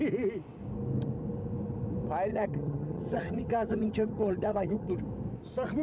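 A man laughing and talking inside a car's cabin, over the steady hum of the engine and road noise.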